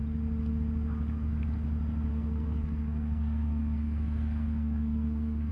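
An engine running steadily: a low, even drone with a constant hum, no change in pitch or level.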